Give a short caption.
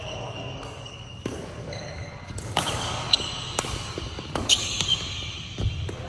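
Badminton rally.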